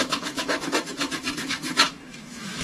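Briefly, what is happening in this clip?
Wooden stylus scratching the black coating off scratch-art paper in rapid short strokes, filling in an area of colour.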